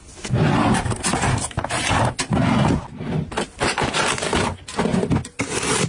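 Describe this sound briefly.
Close-up handling of packaging and products: cardboard boxes and plastic wrapping scraping and crinkling, items set down with light knocks, and a drawer pulled open, in short bursts with brief gaps between.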